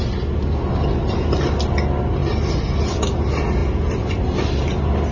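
A person chewing a bite of soft donut, with faint, scattered mouth and lip clicks over a steady low hum.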